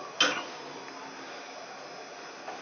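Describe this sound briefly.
A kitchen knife and a red sea bream being handled on a plastic cutting board.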